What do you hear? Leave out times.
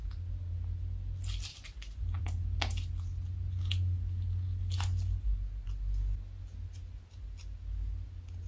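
Slime squished out of a plastic piping bag into a bowl.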